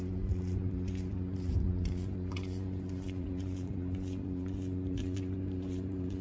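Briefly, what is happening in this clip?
A cat biting and chewing a raw fish: irregular wet crunching clicks, over a steady low hum.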